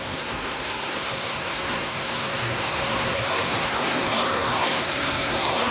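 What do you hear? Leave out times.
Parrot AR.Drone quadcopter's four rotors whirring in flight.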